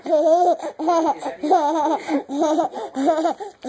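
A toddler laughing in a string of short, high-pitched bursts of giggles.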